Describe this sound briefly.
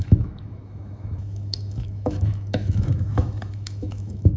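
Kitchen cooking sounds: a utensil stirring and clinking against a pan in scattered knocks, over a steady low hum.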